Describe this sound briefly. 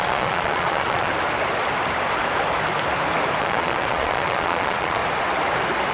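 Shallow river water running over rounded cobbles and through riffles: a steady, even rushing with no breaks.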